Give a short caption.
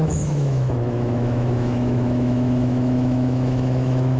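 Mitsubishi Lancer Evolution IX MR's turbocharged 4G63 four-cylinder engine accelerating under way.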